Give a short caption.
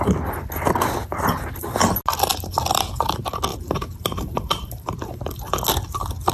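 Great Pyrenees puppy chewing on a beef rib, with irregular crunches and clicks of teeth on bone throughout.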